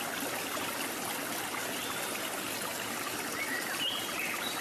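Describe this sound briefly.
Steady rushing noise like a flowing stream, with about five brief high chirps scattered through it.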